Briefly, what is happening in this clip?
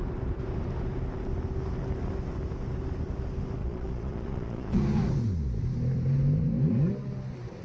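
Jet ski engine running steadily at speed, with water rushing and wind on the microphone.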